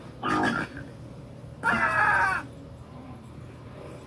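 Two short, high, voice-like cries, the second louder and longer with a wavering pitch.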